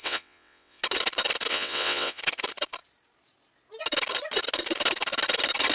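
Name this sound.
bell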